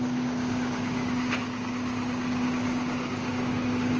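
Machinery running steadily: a constant low drone over an even mechanical noise, with two sharp clicks about a second and a half apart.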